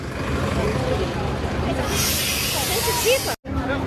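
Diesel bus engine idling with a steady low hum and voices of a crowd around it. About one and a half seconds in comes a loud hiss of compressed air from the bus's pneumatics, lasting over a second. The sound drops out for a moment near the end.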